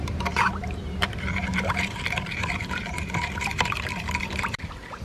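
A metal spoon stirring a thin sauce in a bowl: liquid swishing and trickling, with scattered light clicks of the spoon against the bowl.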